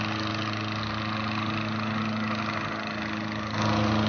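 Diesel tractor engines running hard under heavy load, pulling against each other in a tractor tug-of-war, with thick black exhaust smoke as a sign of full throttle. A steady, even engine drone that gets louder about four seconds in.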